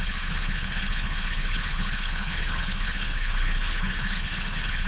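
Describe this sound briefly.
Onboard sound of a go-kart engine running hard through a lap.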